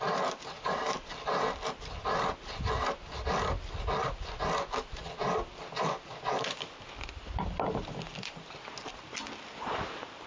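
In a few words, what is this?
knife on wood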